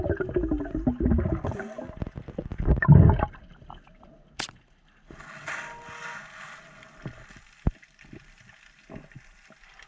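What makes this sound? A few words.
underwater bubbles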